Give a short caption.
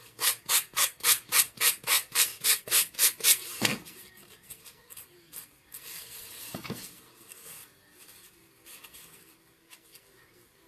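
Hand sanding with a folded sheet of 3M sandpaper on a pink ball-jointed doll leg core.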